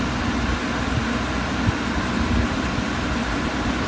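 Steady low hum and hiss of room background noise, with one small tick a little before two seconds in.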